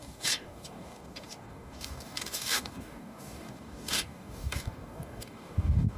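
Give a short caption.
A garden spade cutting into soil.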